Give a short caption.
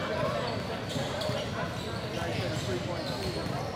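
Indoor gym during a basketball game: a basketball dribbling and bouncing on the hardwood under echoing voices of players and spectators.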